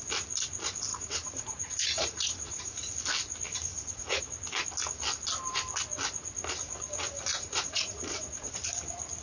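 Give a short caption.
Close-miked chewing of a stuffed green capsicum: wet crunches and mouth clicks at short, irregular intervals. A faint steady high-pitched whine sits under them.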